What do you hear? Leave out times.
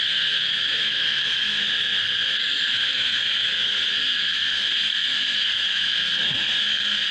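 Insects droning steadily at a high pitch.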